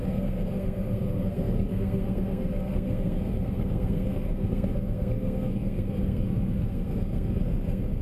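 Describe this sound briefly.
John Deere 9770 combine running under harvest load, heard from inside the cab: a steady engine and threshing-machinery drone as it harvests corn.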